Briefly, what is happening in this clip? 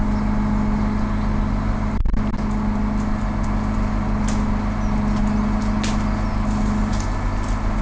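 Petrol chainsaw cutting into a dead horse chestnut limb at full throttle, its pitch wavering under load.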